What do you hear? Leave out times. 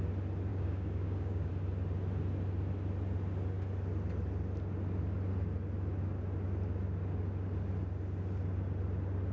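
Cabin noise of a Saab 2000 turboprop airliner in flight: its two Rolls-Royce AE 2100 turboprops and six-bladed propellers drone as a steady low hum over the rush of airflow, unchanging throughout.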